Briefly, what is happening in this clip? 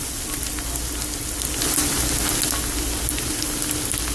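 Cooking oil sizzling in a black skillet under pasta, sausages and shrimp: a steady soft frying hiss with scattered sharp pops and crackles.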